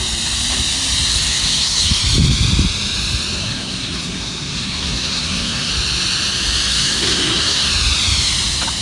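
Smoke bomb firework hissing steadily as it jets out thick white smoke. A few low thumps come about two seconds in.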